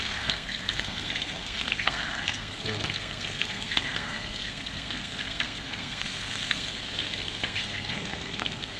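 Chicken pieces deep-frying in hot sunflower oil in a wok: a steady, dense crackling sizzle, while a perforated steel skimmer stirs the pieces through the oil.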